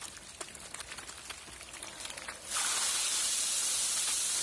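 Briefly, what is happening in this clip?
A crowd of hybrid magur catfish feeding in shallow water, splashing and thrashing at the surface in a constant crackle of small splashes and clicks.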